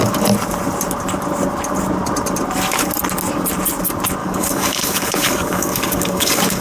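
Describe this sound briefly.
Irregular light metallic clicks and clinks of hand tools and spark plugs being handled while the motorcycle's spark plugs are worked on, over a faint steady hum.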